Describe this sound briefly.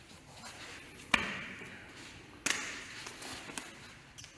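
Sharp slaps of hands and forearms striking each other in a Wing Tsun contact drill.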